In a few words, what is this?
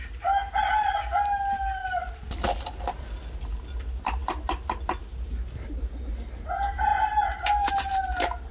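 rooster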